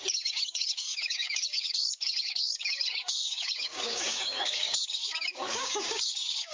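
A pair of lories, a dusky lory and a rainbow lorikeet, screeching and chattering in excitement: rapid shrill calls without a break, louder from about four seconds in.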